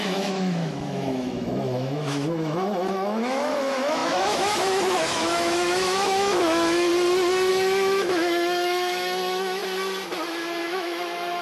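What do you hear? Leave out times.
Osella PA 27 hillclimb racing prototype's engine at full effort.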